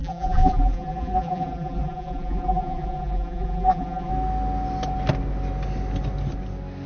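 A car's electric motor or engine running: a steady high whine over a low rumble. It starts with a thump about half a second in and dies away near the end.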